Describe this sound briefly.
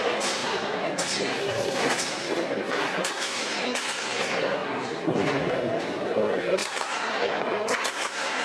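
Gas blowback airsoft race pistol firing strings of sharp cracks, many shots with short gaps between the strings, over a steady background of crowd chatter in a large hall.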